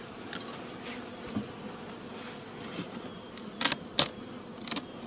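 Honeybees buzzing faintly around an opened hive, single bees now and then flying close past. Two sharp knocks come close together a little past the middle, with a lighter one soon after, as the wooden hive boxes are handled.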